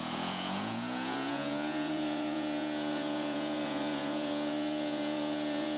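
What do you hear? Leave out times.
Combustion engine of a large RC Hawker Hurricane model running.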